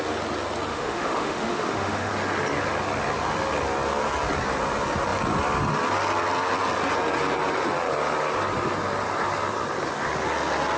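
Metal rollers of a long roller slide rumbling and whirring as riders slide down over them, the whir wavering up and down in pitch with their speed and growing louder about halfway through.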